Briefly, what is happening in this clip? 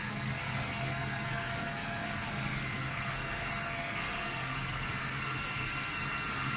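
PE plastic pipe extrusion line running: a steady machinery noise, a broad hiss carrying several constant hums and tones that holds an even level throughout.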